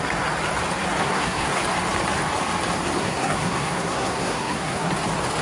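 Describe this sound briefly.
Several tinplate model trains running on three-rail track: a steady whir and rumble of wheels and motors with light clicking over the rail joints and a low steady hum underneath.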